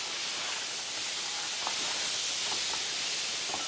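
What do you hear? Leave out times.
Steady hiss of steam from narrow-gauge 2-6-2T steam locomotives standing with the train, with a few faint clicks.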